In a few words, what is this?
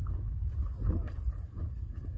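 outdoor ambience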